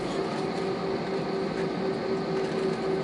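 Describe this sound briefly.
Airbus A320 cabin noise while taxiing, heard inside the cabin: the jet engines at low thrust give a steady hum with several held tones over a background rush.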